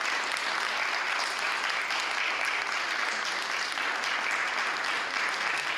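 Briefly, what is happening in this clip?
Audience applauding steadily.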